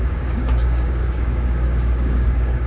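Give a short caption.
Steady low hum with a faint background rumble, unchanging throughout.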